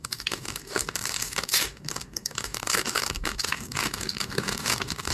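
The foil wrapper of a 2021 Topps F1 Flagship trading card pack being torn open along its top seam and crinkled in the hands, with dense, irregular crackling.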